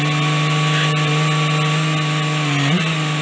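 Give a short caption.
Crane truck's engine running steadily to drive the boom hydraulics while a cut section of trunk is swung and lowered, its pitch shifting slightly as the load on it changes.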